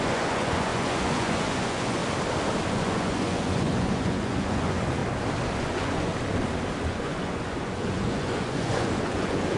Île Renote, Trégastel, France - Waves crushing on a rock - from the side [Ile Renote ]
Marée montante. les vagues viennent s'écraser contre le flanc d'un rocher. Prise de son depuis le coté.
Rising tide. the waves crash against a rock. Heard from the side.
April 2019.